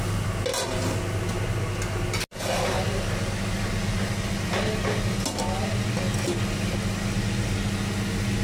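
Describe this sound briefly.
Perforated metal spatula scraping and stirring moringa leaves stir-frying in a metal pan, in short irregular strokes, over a steady low hum.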